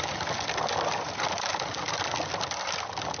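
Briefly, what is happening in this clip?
Plastic wheels of a Big Wheel toy tricycle rolling over gravel: continuous crunching and rattling of loose stones with many small clicks.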